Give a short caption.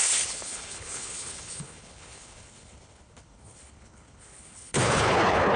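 Cobra 7 firecracker.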